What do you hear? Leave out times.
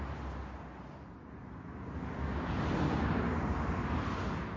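Road traffic.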